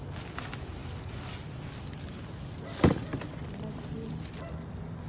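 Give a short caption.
Hands rummaging through plastic bags of discarded produce in a dumpster.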